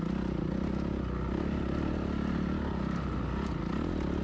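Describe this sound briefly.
Dirt bike engine running steadily while being ridden, its revs changing only a little.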